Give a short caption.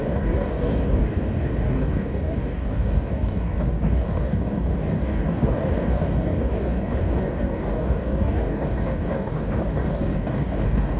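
Freight train boxcars rolling past: steel wheels on rail giving a steady rumble with clickety-clack.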